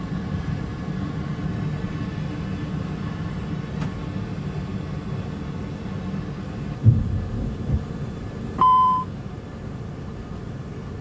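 A steady low rumble, with two dull thumps about six and a half and seven and a half seconds in. About eight seconds in comes a single short chime from the Airbus A320's master caution alert, signalling an engine failure.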